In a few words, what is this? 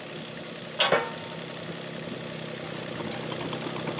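excavator engine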